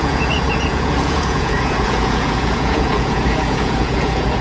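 Engine of a T-28 crawler track-laying machine running steadily, a constant low drone.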